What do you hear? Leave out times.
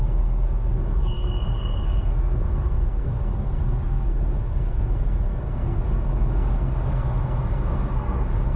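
Car driving in steady road traffic: a constant low rumble of engine and tyre noise.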